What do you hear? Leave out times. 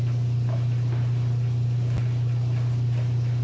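A loud, steady low machine hum, the running of bakery equipment, with a few faint knocks of a spoon stirring batter in a plastic bowl.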